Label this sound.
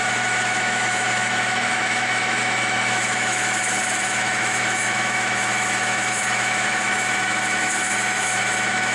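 metal lathe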